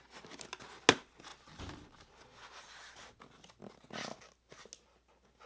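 Folding knife blade cutting through packing tape and cardboard along a shipping box's corner, with a sharp snap a little over half a second in. Cardboard flaps then scrape and rustle as the box is pulled open and a boxed toy is shifted inside.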